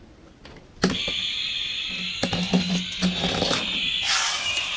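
A toy airplane's sound starts abruptly about a second in: a steady high whirr with rapid rattling clicks.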